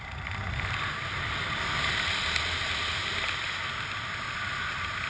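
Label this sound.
wind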